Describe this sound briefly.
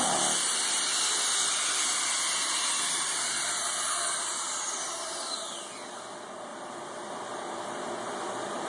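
Dodge Challenger SRT8's Hemi V8 making a wide-open-throttle pull on a chassis dynamometer.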